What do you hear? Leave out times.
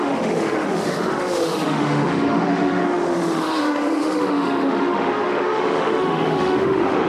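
Race pickup trucks' engines running at racing speed, the engine note rising and falling again and again through the laps.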